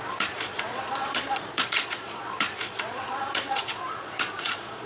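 A heavy knife striking bamboo as it is split into strips: sharp knocks at an uneven pace, about two a second.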